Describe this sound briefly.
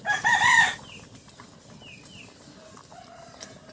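Chicken calling.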